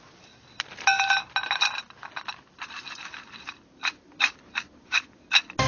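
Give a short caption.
Mixed nuts tumbling into a small stainless steel cup, clattering and clinking as the cup rings.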